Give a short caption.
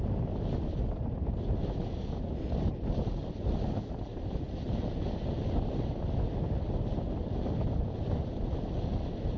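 Wind buffeting the camera's microphone.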